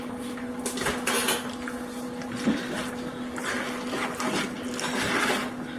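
A spoon stirring and scraping a thick shredded-cheese and ricotta mixture in a mixing bowl: soft, irregular scrapes and rustles, with a few light clicks, over a steady low hum.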